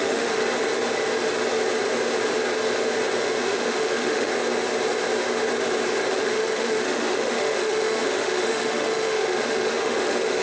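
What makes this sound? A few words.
power tool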